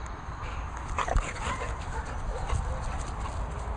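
An excited dog gives a short vocal sound about a second in, over a steady low rumble of wind on the microphone.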